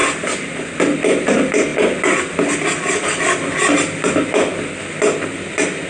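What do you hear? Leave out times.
A flat spatula stirring and scraping egg and tomato bhurji around a kadhai.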